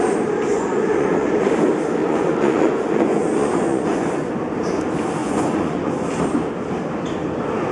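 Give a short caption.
Soviet-built Em-series metro train (Ema-502/Em-501 cars) running at speed, heard from inside the car: a loud, steady rumbling drone of wheels and running gear.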